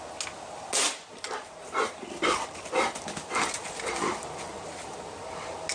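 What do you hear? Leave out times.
Crosman C11 CO2 BB pistol firing.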